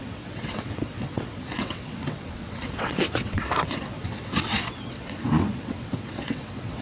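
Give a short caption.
Irregular light clicks, taps and rustles of a hand gripping and moving a plastic drink bottle on carpet.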